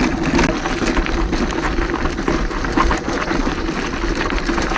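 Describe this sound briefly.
Bicycle tyres rolling over a loose gravel forest road, with a steady crunching rush, small rattles and wind on a bike-mounted camera.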